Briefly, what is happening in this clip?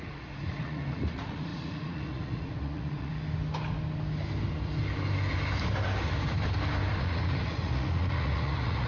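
Heavy diesel machinery running steadily, most likely a demolition machine's engine.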